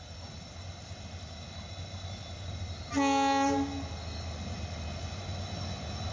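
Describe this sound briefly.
Two Indian Railways diesel freight locomotives, a WDG4D and a WDG4, with a twin-tone air horn.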